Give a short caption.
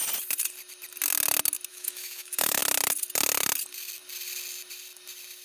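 Metal fabrication sounds cut together in short bursts: an angle grinder on steel, MIG welding and hammer blows on steel pipe and plate, starting and stopping abruptly, over a steady hum.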